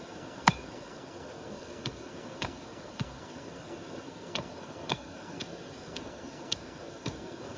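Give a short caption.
Machete chopping the husk of a green jelly coconut on a wooden block.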